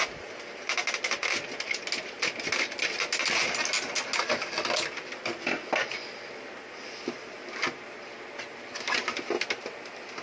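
Hand work inside an opened plastic UPS case: a run of clicks, rattles and knocks as pliers pull the wire connectors off the battery terminals and the case top is lifted aside. Two sharper knocks come about three and a half and five and a half seconds in.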